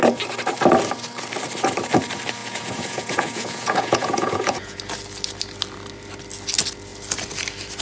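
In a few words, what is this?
masking tape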